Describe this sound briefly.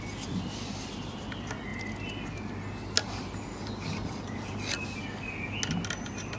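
Scattered light metallic clicks and clinks as the small Meccano MEC1 steam engine is oiled and its crank moved by hand.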